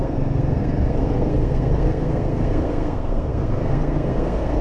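Royal Enfield Himalayan 450's single-cylinder engine running steadily as the motorcycle is ridden.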